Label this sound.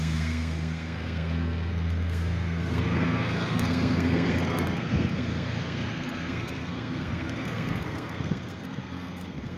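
car engine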